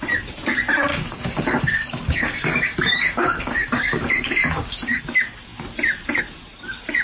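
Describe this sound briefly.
Young ducks peeping in many short, high chirps, over soft clicks and scuffs of pecking and scratching in wood shavings.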